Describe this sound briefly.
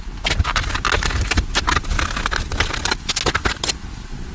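Scattered clicks and taps of a screwdriver, small screws and plastic parts being handled while a display board is taken out of a plastic front panel.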